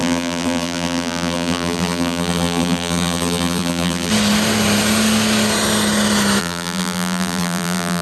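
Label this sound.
tractor engine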